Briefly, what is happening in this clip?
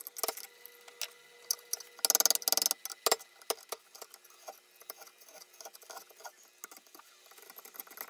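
Small hand carving chisel paring chips out of black cherry wood.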